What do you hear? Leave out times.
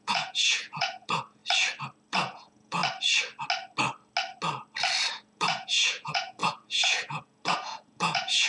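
A man voicing a harmonica chugging rhythm with his mouth alone.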